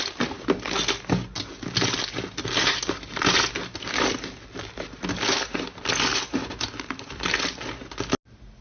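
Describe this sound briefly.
Slime being pressed, squeezed and kneaded by hand, giving off a dense run of irregular crackling and popping clicks.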